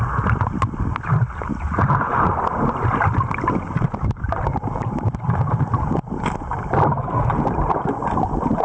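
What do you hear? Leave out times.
Muffled rushing water and handling noise from an underwater camera housing as a freediver swims, with frequent small clicks and knocks throughout.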